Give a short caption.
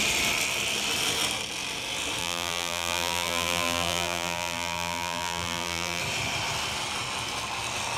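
N gauge model diesel locomotive and its wagons running along the track.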